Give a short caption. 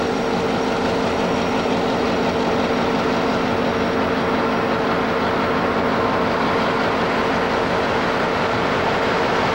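Railroad snowplow pushed by diesel locomotives approaching and passing close by. The locomotives' engines drone steadily and grow louder, and there is the rush of snow being thrown off the plow.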